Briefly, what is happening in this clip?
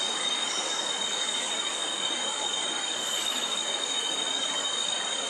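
Steady, high-pitched chorus of insects: a continuous drone holding several shrill tones at once, unchanging throughout.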